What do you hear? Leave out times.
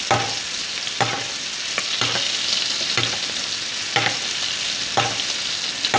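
Scallops searing in butter in a frying pan, a steady sizzle.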